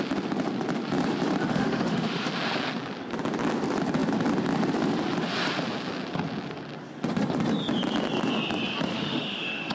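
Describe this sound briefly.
Fireworks display: loud, continuous bangs and crackling from aerial shells bursting one after another.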